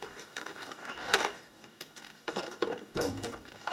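Hands handling a boxed collectible vinyl figure and its packaging: scattered rustling and light knocks, with one sharp knock about one and a half seconds in.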